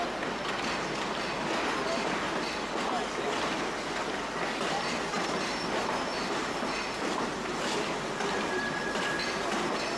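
Network SouthEast electric multiple unit rolling past, its wheels clicking and clattering over rail joints, with a brief squeal about eight seconds in.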